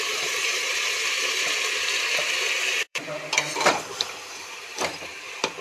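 Rice, vegetables and cabbage sizzling in a metal pot on the stove while a metal spoon stirs them. After a brief cut the sizzle is fainter and the spoon clinks and scrapes against the pot a few times.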